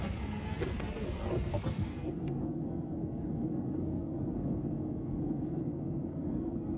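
Jet airliner cabin noise in flight: a steady drone of engines and airflow with a low continuous hum. Near the end it cuts to a brighter hiss.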